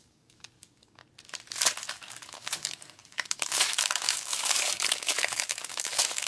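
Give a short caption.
Small clear plastic zip bags of diamond painting drills crinkling as they are handled and turned over one after another.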